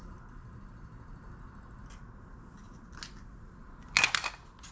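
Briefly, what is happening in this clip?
Handling noise from a Canon mirrorless camera fitted with a large RF 24-70mm zoom lens: scattered small clicks and rubbing as it is turned over in the hands.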